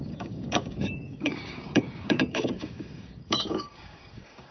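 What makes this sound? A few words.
metal clanking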